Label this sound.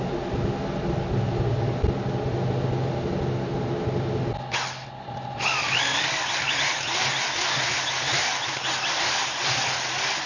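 electric drill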